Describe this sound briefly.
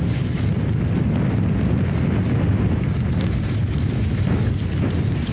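Wind buffeting the microphone of a camera moving fast down a snowy slope: a loud, steady, irregular low rumble.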